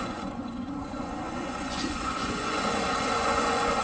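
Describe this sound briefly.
Eureka PowerSpeed vacuum cleaner motor running loud.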